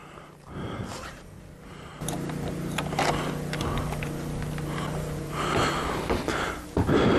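Clicks and knocks from a static caravan's door handle and lock as the door is unlocked and opened, over a steady low hum. A louder burst of sound comes in near the end.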